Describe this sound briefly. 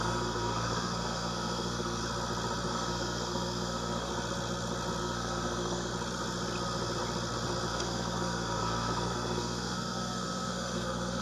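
Diesel engine of a JCB 3DX backhoe loader running steadily at idle, with a few faint clicks.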